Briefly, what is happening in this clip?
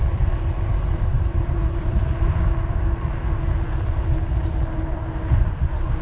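Wind buffeting the microphone and road rumble from a moving bicycle, with a steady whine held at one pitch underneath.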